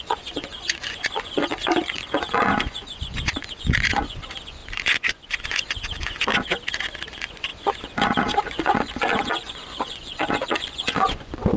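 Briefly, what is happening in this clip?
Domestic fowl clucking.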